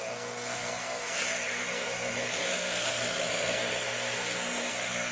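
A small two-stroke engine running at a steady speed: a constant drone with a hiss over it, after a brief break at the very start.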